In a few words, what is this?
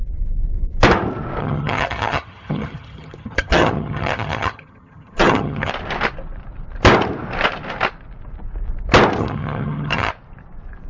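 shotgun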